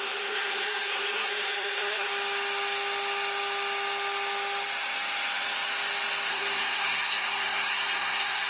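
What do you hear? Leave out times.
Bosch 1617EVS router in its plunge base running at full speed, a steady high whine over the noise of the bit routing an edge profile in wood.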